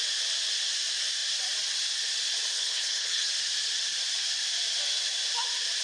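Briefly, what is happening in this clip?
A steady, even hiss, strongest in the high range, holding unchanged throughout.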